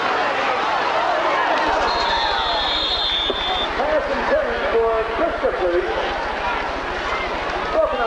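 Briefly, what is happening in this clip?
A crowd of spectators talking over one another.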